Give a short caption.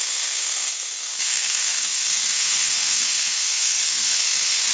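Compressed air hissing steadily out of a school bus's auxiliary air brake tank through its cable-pulled drain valve. The tank is being emptied of pressure (and any water) after shutdown.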